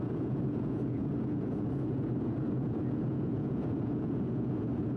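Boeing 737-400 cabin noise heard over the wing as the airliner taxis: its CFM56 turbofans running in a steady, loud, low drone.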